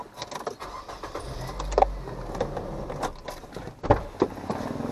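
Car keys jangling and clicking at the ignition, with a brief low rumble from the car about one and a half seconds in and a loud thud about four seconds in.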